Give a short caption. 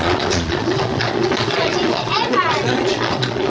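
Hand-cranked honey extractor spinning honeycomb frames in its stainless steel drum to fling the honey out.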